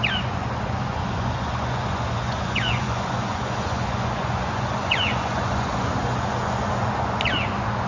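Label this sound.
bird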